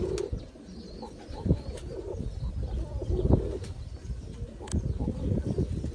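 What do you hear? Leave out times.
Domestic fancy pigeons cooing, a run of wavering coos that come and go. Under them is a low, uneven rumble with a few soft knocks.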